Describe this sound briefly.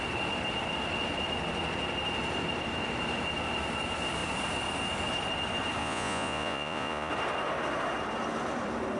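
GWR High Speed Train with a Class 43 diesel power car moving slowly past on a station platform.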